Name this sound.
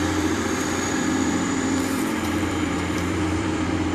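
diesel train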